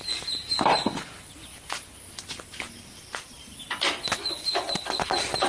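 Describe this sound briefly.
Chickens clucking, with a scattering of sharp knocks and clicks.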